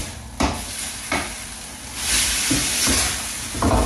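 Chicken pieces frying in a pan of spiced onion and tomato masala, sizzling, with a utensil knocking against the pan three times as it is stirred. The sizzle swells about halfway through.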